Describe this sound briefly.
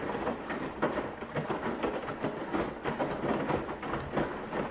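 Washing machine running: a continuous clattering, swishing noise full of irregular clicks.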